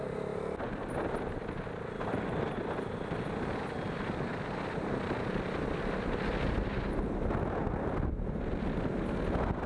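Motorcycle being ridden along a road: engine running under a steady rush of wind and road noise on the microphone. The sound cuts off suddenly at the end.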